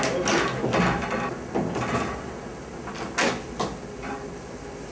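A room door being opened, with several sharp knocks and clatters: about half a second in, about a second in, and again about three and a half seconds in.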